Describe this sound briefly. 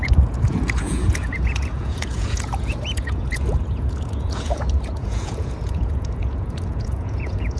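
Mute swan cygnets peeping, many short high calls scattered throughout, over a steady low rumble.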